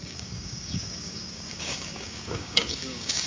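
A spoon stirring chicken in a clay pot over a wood fire, scraping and clicking against the pot over a steady sizzle; the stirring grows louder in the last second.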